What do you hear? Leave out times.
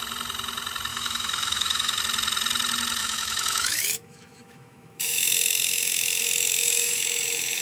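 A gouge cutting the outside of a spinning California pepper wood dish on a lathe.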